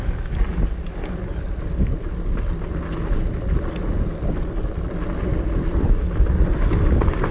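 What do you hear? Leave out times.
Trek Farley EX 8 fat bike rolling fast down a dirt trail: a steady tyre rumble with scattered rattles and knocks from the bike, and wind buffeting the microphone.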